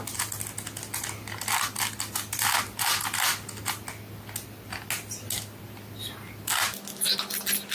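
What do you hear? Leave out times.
Plastic 3x3 Rubik's Cube being turned quickly by hand: a run of irregular light clicks as the layers snap round during a timed solve.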